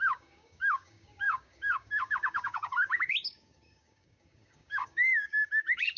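White-rumped shama singing loudly: three separate whistled notes about half a second apart, then a fast trill of notes that climbs in pitch at its end, and after a short pause a second phrase of held whistles finishing in quick rising notes.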